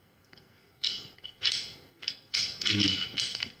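Metal-on-metal clicks and a scrape as a Stoeger Cougar 9 mm pistol's barrel is fitted back into its slide: single clicks about a second in and a little later, then a louder click with a short scrape about two and a half seconds in.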